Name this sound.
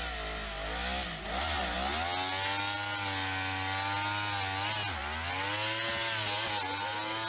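motorcycle engine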